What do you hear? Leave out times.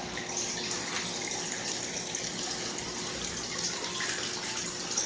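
Steady trickle of water in a 55-gallon saltwater aquarium.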